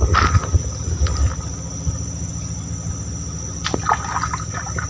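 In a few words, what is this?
water splashing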